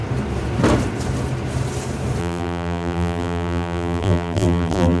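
A single knock about a second in. Near the end, a wooden rolling pin starts smacking a disc of cold pastry dough on a marble slab, about three strikes a second, to flatten it before rolling.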